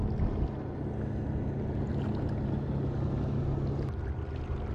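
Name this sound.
waves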